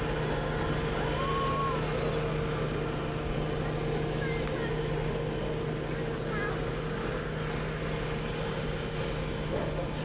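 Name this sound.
truck engine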